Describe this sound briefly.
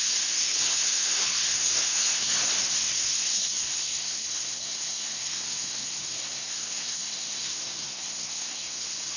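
Industrial vacuum hose sucking up sand and gravel: a loud, steady rushing hiss with scattered clicks of material.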